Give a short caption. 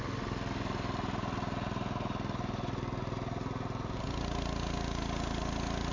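Frontier OS18 portable bandsaw mill running with its small gas engine, the blade working through a log.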